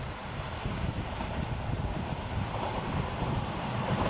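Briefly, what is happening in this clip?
Two-car KiHa 40 series diesel railcar passing close by.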